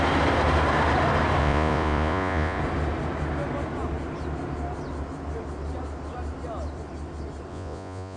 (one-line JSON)
{"title": "卑南里, Taitung City - The old railroad tracks", "date": "2014-09-09 08:54:00", "description": "Birdsong, Traffic Sound, Aircraft flying through, The weather is very hot, Train traveling through\nZoom H2n MS +XY", "latitude": "22.78", "longitude": "121.11", "altitude": "36", "timezone": "Asia/Taipei"}